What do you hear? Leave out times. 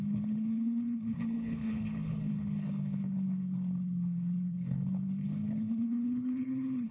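Sport motorcycle engine heard from the rider's seat at speed.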